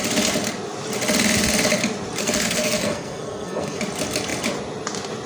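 Sewing machine running in short stitching runs as a neckline is understitched, stopping a little past halfway, after which only scattered light clicks of the fabric being handled remain.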